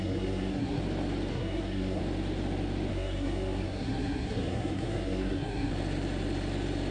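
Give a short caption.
Kioti CK4010SE compact tractor's diesel engine running steadily.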